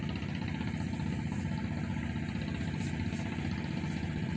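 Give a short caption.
An engine idling steadily, a constant motor hum that does not change.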